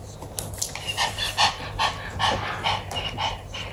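A dog whining in a run of short, high whimpers, about two a second, starting about a second in and faint. The owner takes the whining to mean she is upset that the kittens won't lie with her.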